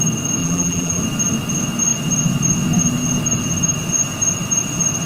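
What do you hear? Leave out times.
Night insects trilling steadily: a continuous high-pitched, rapidly pulsing trill with a steadier lower whine beneath it, over a low, wavering rumble.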